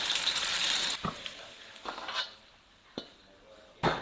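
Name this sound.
frying food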